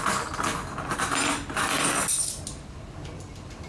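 Metal measuring spoons on a ring jangling and clinking as they are handled, in several bursts that stop about two and a half seconds in.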